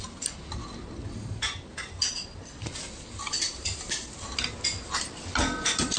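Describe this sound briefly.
Chopsticks working an oiled paper towel around a nonstick frying pan give faint scrapes and light taps.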